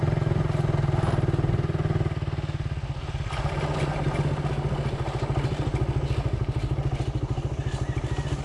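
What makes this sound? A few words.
engine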